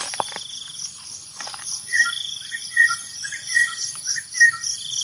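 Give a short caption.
Steady chorus of forest insects trilling and pulsing, with a few soft rustles of footsteps in dry leaf litter.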